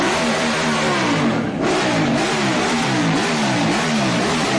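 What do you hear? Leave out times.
Sport motorcycle engine revved over and over in quick throttle blips.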